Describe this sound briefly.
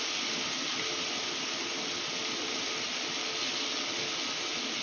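Chicken sizzling on a ridged grill pan over a gas burner: a steady, even sizzling hiss.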